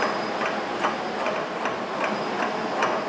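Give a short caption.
Steel adapters and cups of a hub-bearing press kit clinking and knocking against each other and the steering knuckle as they are fitted by hand.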